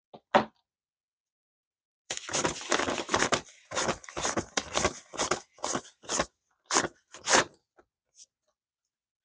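Paper dollar bills rustling and crinkling as a stack is shuffled and fanned by hand: a quick run of crisp rustles starting about two seconds in, after a small click near the start.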